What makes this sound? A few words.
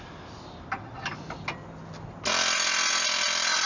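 air hammer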